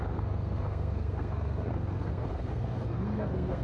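Wind buffeting the microphone of a moving vehicle, over a steady low rumble.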